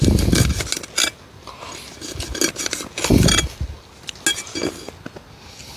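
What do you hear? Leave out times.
Camp cooking utensils being handled: irregular small clicks, clinks and scrapes.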